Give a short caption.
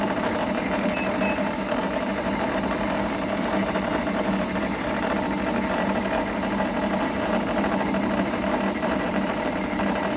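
Milling machine running steadily with an edge finder in the spindle, a steady hum with a few held tones.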